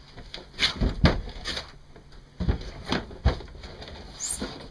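Irregular knocks and clunks, about seven spread unevenly, from the propeller shaft and gear being handled at the boat's side. A brief high chirp sounds near the end.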